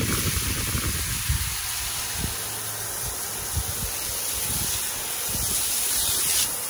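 Garden hose pistol-grip spray nozzle spraying a steady jet of water onto a concrete patio, a continuous hiss of spray striking the surface.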